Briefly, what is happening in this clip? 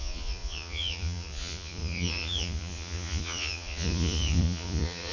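Chickens clucking and calling, with many short, high chirps scattered throughout and a low rumble underneath.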